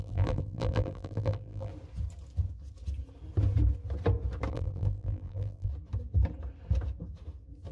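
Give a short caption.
A plastic sink drain trap and its slip nut and washer being handled and fitted onto the drain tailpiece: irregular clicks, taps and knocks of plastic parts, with dull low bumps.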